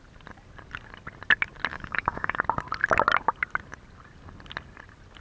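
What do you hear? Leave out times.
Water of a shallow stream gurgling and splashing over rocks close to the microphone.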